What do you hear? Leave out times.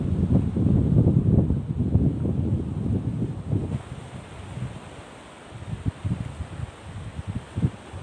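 Surf washing onto a pebble beach, with wind buffeting the microphone.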